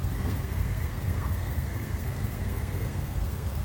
SBG, Cal Xico - Madrugada
Noche de luna llena. Sensación de calma. El perro del vecino se mantiene despierto, gruñiendo de rato a rato. El fondo lo ponen las cigarras y otros insectos nocturnos, que se mezclan con diversos sonidos distantes, apenas discernibles, provenientes de todas direcciones: ladridos, cencerros, aves nocturnas, tráfico, algunas voces...
St Bartomeu del Grau, Spain